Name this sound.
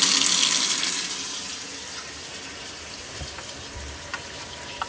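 faucet water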